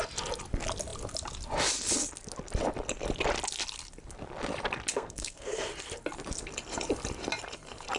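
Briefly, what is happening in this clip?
Close-miked eating of saucy, spicy instant noodles: slurping and chewing, with wet, sticky mouth clicks and smacks coming irregularly throughout.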